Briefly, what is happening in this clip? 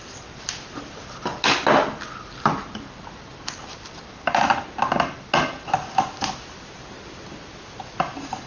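A glass plate for a wet collodion ambrotype and its plate holder being handled: scattered light knocks, clicks and short scrapes of glass and holder in small clusters.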